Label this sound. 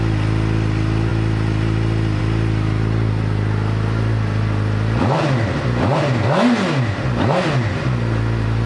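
motorcycle engine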